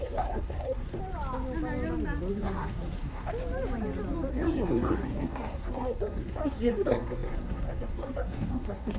water fall, Ginkakuji gardens, Kyoto - golden coins, red fishes, piled happiness
gardens sonority, kids